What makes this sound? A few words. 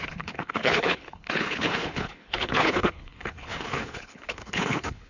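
footsteps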